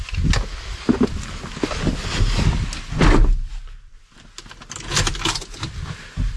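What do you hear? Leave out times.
A run of knocks and clunks.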